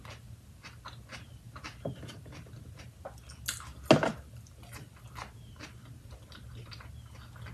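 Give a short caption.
Close-miked chewing of a mouthful of veggie burger on a soft toasted bun: a run of faint, wet mouth clicks.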